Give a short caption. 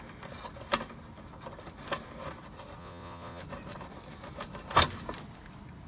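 Irregular metallic clicks, taps and small rattles of hand tools and wire terminals being worked inside a heat pump's electrical control box while a burnt contactor is replaced.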